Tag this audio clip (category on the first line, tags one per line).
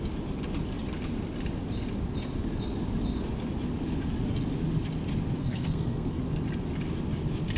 Soundscapes > Nature
Dendrophone
raspberry-pi
weather-data
data-to-sound
phenological-recording
sound-installation
natural-soundscape
artistic-intervention
alice-holt-forest
nature
modified-soundscape
field-recording
soundscape